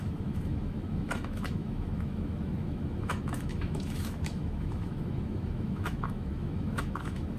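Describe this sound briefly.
A steady low rumble of background noise throughout, with scattered light clicks and taps as vinyl bag panels and snap hardware are handled on a sewing table.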